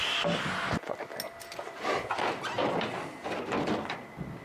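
About a second of steady noise that cuts off suddenly, then a series of irregular light knocks and clunks.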